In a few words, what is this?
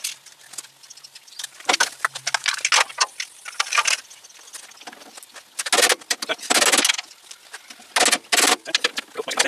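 screw removal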